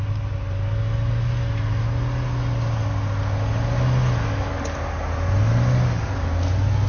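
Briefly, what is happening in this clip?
Land Rover Discovery 2 engine running under load off-road, its revs swelling and dipping several times.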